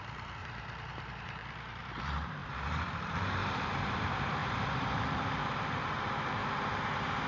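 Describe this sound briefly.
Ursus farm tractor diesel engines running in the field, heard in several short clips one after another.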